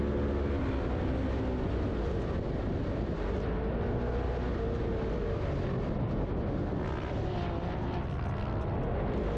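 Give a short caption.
Off-road race vehicle's engine heard on board at racing speed, its revs rising and falling again and again, over a steady low rumble.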